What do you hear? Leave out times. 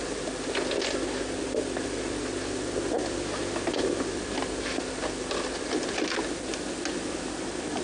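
Scattered light clicks and knocks of goods and packaging being handled on shop shelves.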